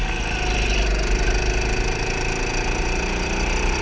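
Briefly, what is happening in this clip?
Go-kart engine running on a lap, its pitch rising and falling with the throttle through the turns.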